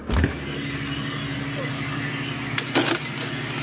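A dull thump just after the start, then a steady low mechanical hum, with a couple of sharp clicks about three seconds in.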